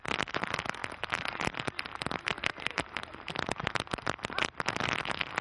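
Rain pattering on the camcorder's microphone: a dense, irregular crackle of many small hits a second.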